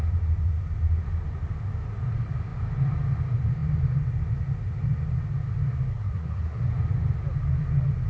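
Wind buffeting the microphone of an action camera on a parasail harness in flight: a steady low rumble.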